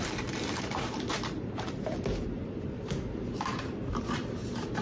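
Cardboard boxes and paper packaging being handled and closed: light scattered clicks, taps and rustles, with a sharper knock about two seconds in.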